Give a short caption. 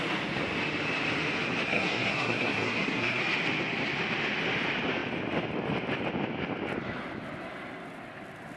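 A low-flying four-engine jet transport plane passing overhead.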